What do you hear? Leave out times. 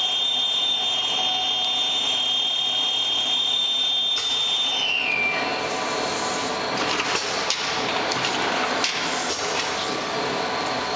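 Manual case maker running with a steady mechanical noise throughout.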